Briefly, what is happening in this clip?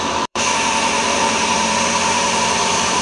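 Electric power tool grinding metal, running with a steady high whine.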